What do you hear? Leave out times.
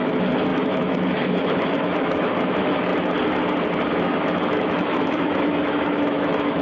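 Heavy farm haulage vehicle's engine running steadily, a loud continuous drone whose pitch wavers only slightly.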